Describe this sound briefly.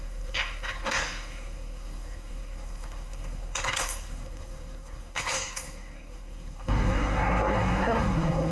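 A few sharp metal clanks and knocks as a steel toolbox frame is handled onto a tractor's front linkage.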